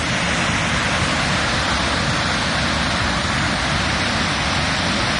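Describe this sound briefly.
River water rushing over the low weir at Balmuri Falls in a steady, even rush.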